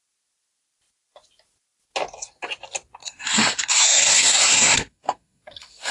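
Sliding paper trimmer cutting a sheet of painted paper in half: a few light clicks and paper handling, then the blade drawn down the rail in one steady scraping stroke of about a second that ends in a click. Near the end the cut paper slides across the trimmer.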